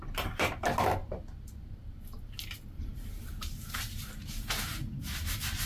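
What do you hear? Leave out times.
Fingertips scrubbing clarifying shampoo with exfoliating beads into wet, coily hair and scalp: a faint, fast, scratchy rubbing.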